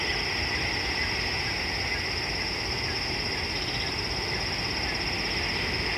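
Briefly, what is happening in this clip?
Steady chorus of insects, a continuous high-pitched drone with a lower, fainter band that swells and fades, over a steady low background rumble.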